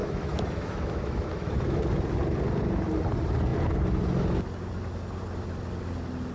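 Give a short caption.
Outboard motor of a narrow boat running steadily at speed, with water rushing along the hull.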